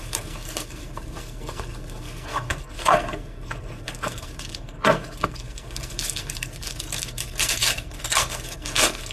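Hands tearing open and crinkling the foil wrapper of a pack of Panini Gold Standard basketball cards. There are scattered crackles and two sharp rips about three and five seconds in, then a run of crinkling near the end.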